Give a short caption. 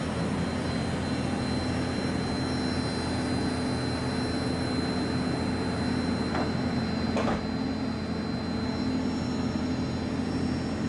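Steady loud drone of aircraft and ground machinery on an airport apron, with a constant high-pitched whine on top.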